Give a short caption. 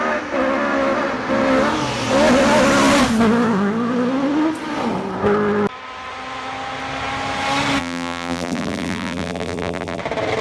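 Rally car engines revving hard, rising and falling in pitch through gear changes, in a string of short clips cut one after another.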